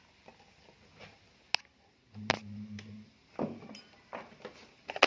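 A 21-inch LG Pearl Black CRT television being switched on at the mains: a click, then a clack followed by a low mains buzz for about a second from the degaussing coil, then several scattered clicks and knocks of handling.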